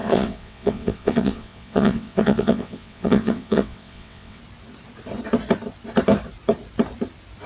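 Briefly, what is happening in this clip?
Slime being stretched and squished by hand and dropped on a wooden table, making irregular sticky clicks and small pops.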